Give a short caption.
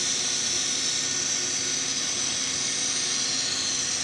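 TIG (argon) welding arc on a steel pipe's root pass: a steady high hiss over a constant hum.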